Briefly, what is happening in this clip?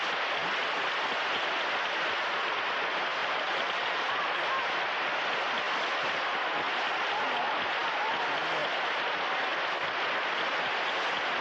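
A large concert-hall audience applauding steadily, with a few voices calling out over the clapping.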